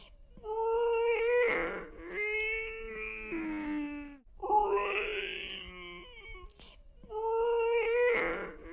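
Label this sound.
moaning voice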